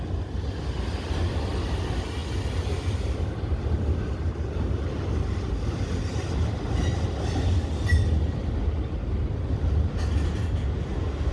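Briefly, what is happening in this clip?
Norfolk Southern mixed freight train rolling past, autorack cars among them: a steady low rumble of wheels on rail that grows gradually louder.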